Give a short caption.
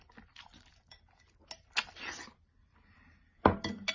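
Close-up eating sounds: irregular crunching bites and clinks of dishes and cutlery.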